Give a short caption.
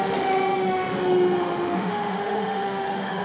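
Inside a JR East E231 series motor car, MoHa E231-1052: the VVVF inverter and traction motors whine in several tones that slowly fall in pitch over steady rolling noise, as the train slows for Kita-Ageo station.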